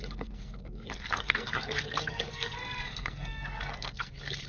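Water sloshing and splashing in a plastic basin as hands rub and turn pieces of raw fish, washing them to get rid of the fishy smell. It comes as a run of short, irregular splashes.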